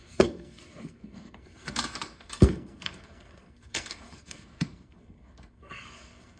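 A plastic ski boot shell knocking and clicking while its foam inner liner is worked out of it by hand, with scattered rustles in between; the loudest knock comes about two and a half seconds in.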